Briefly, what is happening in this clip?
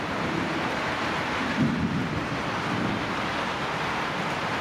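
Thunderstorm.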